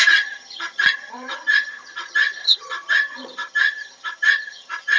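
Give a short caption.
Guineafowl calling.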